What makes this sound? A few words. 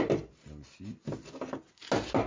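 hammer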